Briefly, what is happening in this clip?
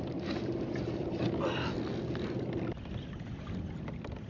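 Wind on the microphone and water around a fishing kayak as a hooked halibut is fought on rod and reel.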